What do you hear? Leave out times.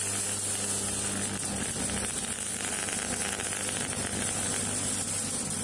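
Electric arc of a homemade arc furnace burning steadily between the electrode rod and the metal charge in its crucible, melting it: a loud, even hiss over a low electrical hum.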